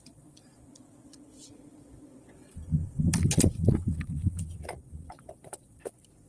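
Handling noise from a phone's microphone rubbing against a T-shirt as the phone is moved. It makes a loud rumbling rustle for about two seconds near the middle, with scattered light clicks and knocks before and after.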